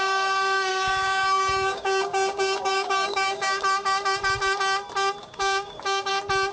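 Handheld air horn sounding the start signal for the race. It gives one long held blast, then about two seconds in breaks into rapid short blasts, roughly three a second.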